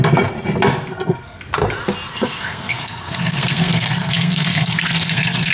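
A ceramic plate knocked and clinked against a stainless steel sink as it is set down, then the kitchen faucet runs steadily, water splashing onto the plate, stopping abruptly near the end.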